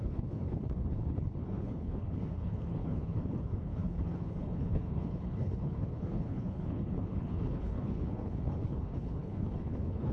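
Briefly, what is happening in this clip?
Honda motorcycle engine running steadily under way, heavily mixed with wind buffeting on the camera's microphone.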